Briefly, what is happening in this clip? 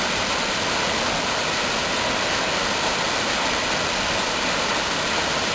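Water rushing down a mountain waterfall in a steady, loud rush.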